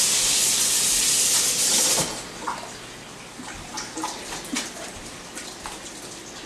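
Kitchen tap running into a sink as a steady hiss, shut off about two seconds in. A few light knocks and clicks follow, knife on cutting board.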